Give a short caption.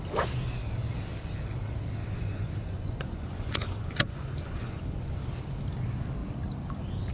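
A baitcasting rod and reel being handled over a steady low wind rumble.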